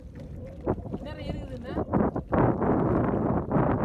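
Short bursts of voices over wind buffeting the microphone, with the wind rush filling the second half and growing loudest near the end.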